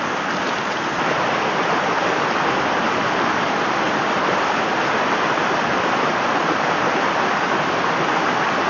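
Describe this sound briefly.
Stream water rushing steadily over rocks, with a few faint clicks.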